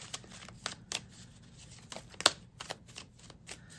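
A tarot deck being shuffled by hand: a faint run of irregular card snaps and clicks, with one sharper snap about two and a half seconds in.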